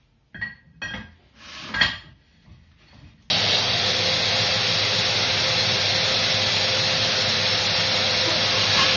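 Metal clinks and knocks as the diamond core drill's extension and bit are handled and fitted. About three and a half seconds in, a steady machine noise starts abruptly and runs on at an even level.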